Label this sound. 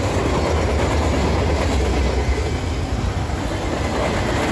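freight train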